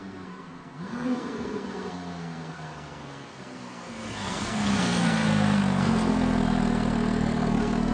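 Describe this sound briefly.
Porsche 997.1 GT3 RS with its 3.6-litre Mezger flat-six and centre-muffler-delete exhaust approaching, engine note falling as it slows.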